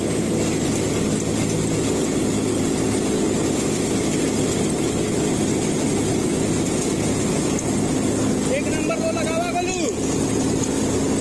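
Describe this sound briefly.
Combine harvester running steadily as its unloading auger pours grain into a tractor trolley, an even machine drone throughout.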